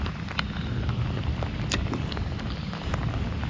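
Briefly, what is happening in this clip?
Rain falling on a rain jacket and the camera, with scattered sharp drop ticks over a low steady rumble.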